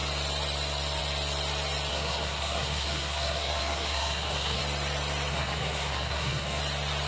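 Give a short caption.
Diesel tractor engines running hard under heavy load, as two tractors chained back to back pull against each other.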